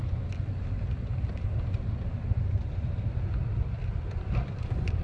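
A car being driven, heard from inside the cabin: a steady low rumble of engine and road noise, with a few faint clicks.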